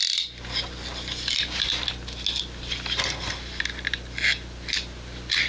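Wey Mark II antique fly reel being handled and its spool worked by hand: a brief scrape near the start, then irregular light metallic clicks from the reel's pawl and gear mechanism.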